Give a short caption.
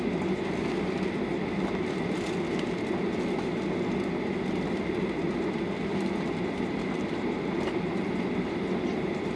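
Cabin noise inside a Boeing 737-800 moving along the runway: its CFM56-7B engines at steady power, a low rumble with a thin steady whine, the loudness holding level.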